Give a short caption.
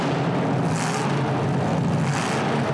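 Several unmuffled demolition derby car engines running and revving at once, loud and steady with repeated surges.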